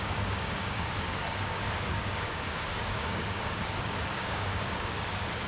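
Steady rushing noise of a flowing river, with wind rumbling on the microphone.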